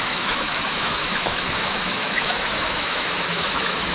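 Small forest stream running and trickling steadily over rocks, with a steady high-pitched tone above it.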